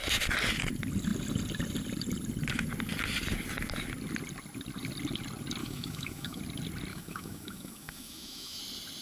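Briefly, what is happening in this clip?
Underwater scuba breathing through a demand regulator: a hiss on each inhale.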